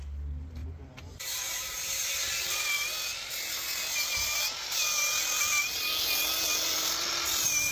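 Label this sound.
angle grinder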